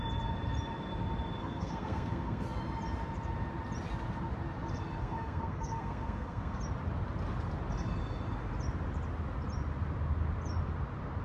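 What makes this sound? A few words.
metro train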